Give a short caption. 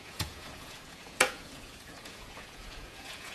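Clatter of kitchenware and utensils being handled.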